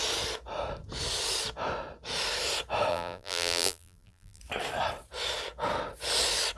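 A man gasping and panting in quick, hissing breaths, about two a second, with a short pause about four seconds in: a reaction to the burn of extremely spicy fire noodles.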